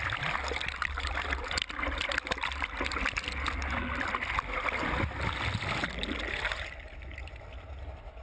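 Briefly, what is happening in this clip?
Lake water rushing and splashing over a towed ScubaBoard and its GoPro as it ploughs through the surface.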